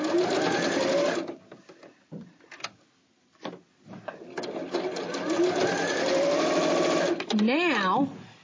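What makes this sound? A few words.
sewing machine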